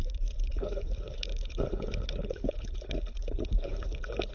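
Underwater water sound: bubbling and gurgling with many small irregular pops and clicks over a steady low rumble.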